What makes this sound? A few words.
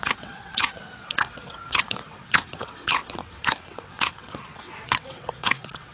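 chewing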